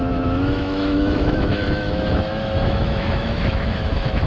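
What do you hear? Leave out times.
Tomos ATX's single-cylinder two-stroke engine pulling the bike along a dirt track.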